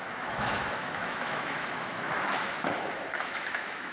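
Ice hockey play: a steady rush of skates and rink noise, with a few sharp knocks of sticks, puck or boards, one about half a second in and two close together a little before the end.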